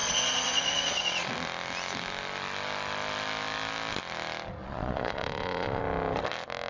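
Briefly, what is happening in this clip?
Mercedes-AMG 6.3 V8 engine at the exhaust, revving hard under acceleration, its pitch climbing and dropping back through gear changes.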